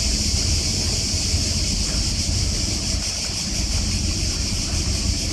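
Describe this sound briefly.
Cicadas singing in chorus: a continuous, steady high-pitched buzz, over a low rumble of wind on the microphone.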